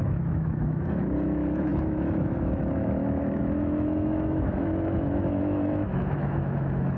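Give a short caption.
Motorcycle engine under way and accelerating.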